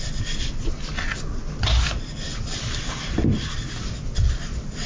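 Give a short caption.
Wooden rolling pin rolling out dough on a floured mat, a steady rubbing sound with a few light knocks.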